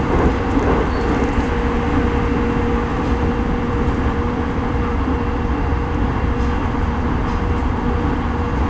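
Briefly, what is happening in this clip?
Running noise heard inside a JR East E217 series electric train cruising between stations: a steady rumble of wheels on rail with a steady hum.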